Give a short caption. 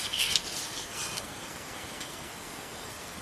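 Hands handling a clear plastic kit sprue and its plastic bag.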